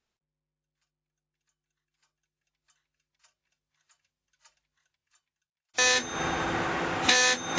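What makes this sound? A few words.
alarm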